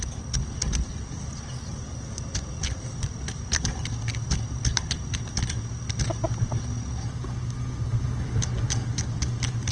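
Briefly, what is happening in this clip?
Bantam chickens pecking at a hanging vegetable treat.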